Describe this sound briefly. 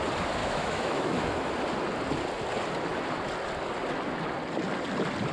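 Rushing whitewater of a small river rapid around an open canoe, a steady loud hiss, with wind on the microphone.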